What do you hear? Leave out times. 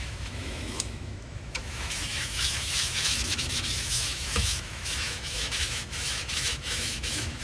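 Sandpaper rubbing against burl wood spinning on a wood lathe, a hissing scratch in repeated strokes that breaks off briefly a few times.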